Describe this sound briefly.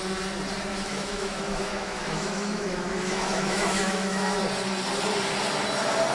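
Several Rotax 125 two-stroke kart engines running at race speed, their notes rising and falling in pitch as the karts accelerate and lift off through the corners.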